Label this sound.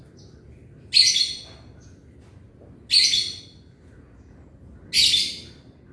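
bird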